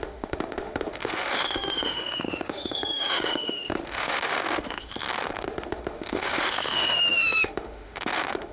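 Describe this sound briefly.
Sushi Box 64-shot standard aerial finale set, four consumer aerial cakes, firing: rapid launch shots and bursts with crackling, and several whistles that fall in pitch.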